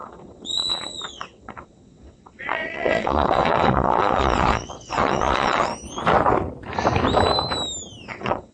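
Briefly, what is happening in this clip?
A shepherd's whistle giving commands to a working sheepdog.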